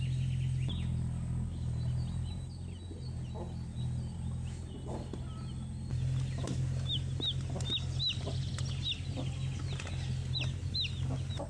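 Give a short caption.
Chickens clucking and small birds chirping in the background over a steady low hum.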